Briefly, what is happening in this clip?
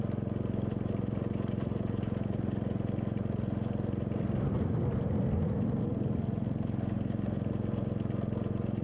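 Small internal-combustion engine of a 7¼-inch gauge miniature railway locomotive running steadily as it hauls the train.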